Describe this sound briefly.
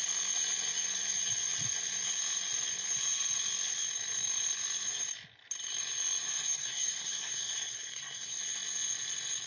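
Angle grinder with a sanding pad abrading a slate slab: a steady high whine over grinding noise.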